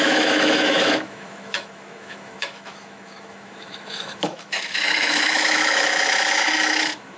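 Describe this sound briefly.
Turning gouge cutting into a spinning mimosa bowl blank on a wood lathe, carving a recess into its base.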